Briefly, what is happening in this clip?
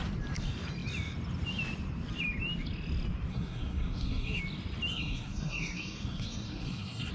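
Small birds chirping and calling again and again in the background.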